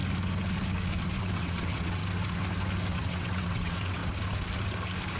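Spring water pouring steadily from a pipe and splashing into a stone basin, over a steady low hum.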